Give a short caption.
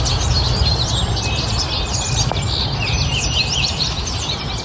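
A flock of yellow finches twittering: many short, high chirps overlapping throughout, over a low steady rumble.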